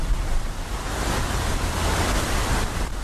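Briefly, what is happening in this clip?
Rushing sea surf and wind.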